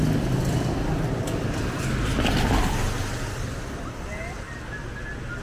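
Street traffic: a motor vehicle's engine running close by and then fading away, with a short louder rush of noise about halfway through.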